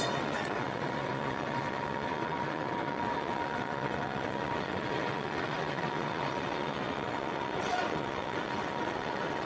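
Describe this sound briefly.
Railroad grade-crossing warning bell ringing in a fast, even rhythm as the crossing gates come down.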